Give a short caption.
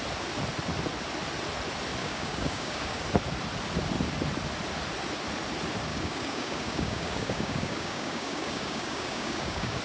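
Flood-swollen stream rushing steadily over a low concrete weir, the high water a typhoon has left.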